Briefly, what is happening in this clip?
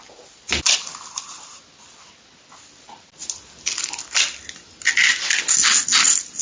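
Kitchen food-preparation sounds.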